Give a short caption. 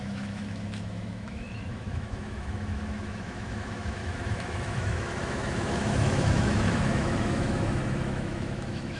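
Car engine running as a small car drives along a street, with tyre and road noise.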